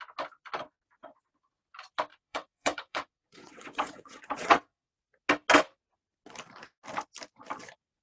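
Flat stones and pebbles clicking and knocking on a glass tabletop as they are set down and shifted by hand, with a plastic zip-top bag crinkling as a hand rummages in it.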